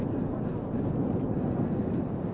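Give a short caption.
Boots of a formation of airmen marching in step on pavement, a steady rhythm of many footfalls together that grows louder as the formation draws near.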